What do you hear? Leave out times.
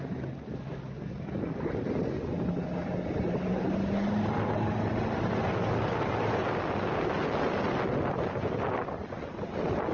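Motorboat under way at speed.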